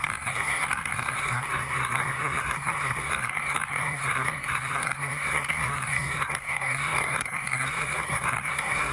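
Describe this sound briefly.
Raceboat's twin Yanmar BY260 six-cylinder diesels running steadily at high speed through surface drives, a constant low engine drone under a loud rush of wind and spray from the wake.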